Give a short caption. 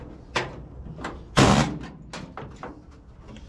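Irregular metallic knocks and taps from a hammer and chisel on the steel cab floor of a 1950 Chevy pickup, working the seat platform's spot welds loose. Lighter taps run between four hard strikes, some with a short metallic ring.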